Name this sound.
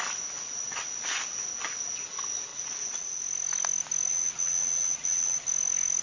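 insect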